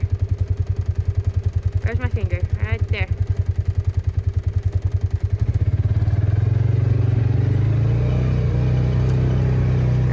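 A vehicle engine running with a low, evenly pulsing throb. About halfway through it picks up speed and the pulses run together into a steadier, louder drone as the vehicle moves off.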